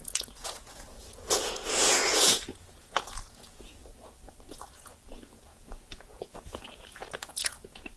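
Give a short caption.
Close-miked mouth sounds of a person biting and chewing soft cream-filled pastries: a steady run of small wet clicks and smacks.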